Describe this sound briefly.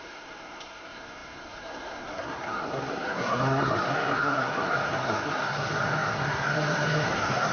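A homemade electric small tractor's electric drive whining as it pulls a train of three farm wagons.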